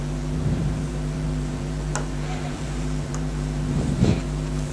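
Steady electrical mains hum, a low buzz with its overtones, broken by a few faint ticks.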